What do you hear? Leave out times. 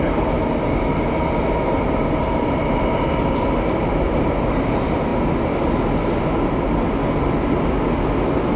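Cabin noise of a Singapore Downtown Line MRT train under way.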